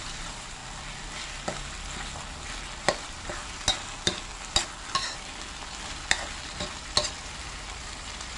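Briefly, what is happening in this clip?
Minced pork, tomato and chili paste sizzling in a steel wok while a metal ladle stirs and scrapes through it, with sharp, irregular clinks of the ladle against the wok.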